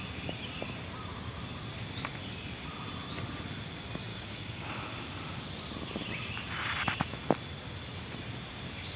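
Insects droning steadily at a high pitch in the surrounding brush. A brief rustle and a couple of sharp clicks come about seven seconds in.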